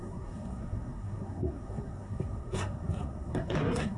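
Hands working a strip of tweed fabric with a needle, picking threads out of its edge to fray it into fringe: a few light scratches and taps, and a louder rustle about three and a half seconds in, over a steady low room hum.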